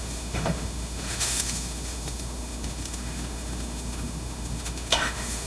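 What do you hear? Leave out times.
Fried banana slices and onions sizzling faintly in a hot cast iron skillet while a spatula scoops them out onto a plate, with a few short scrapes and knocks of the spatula.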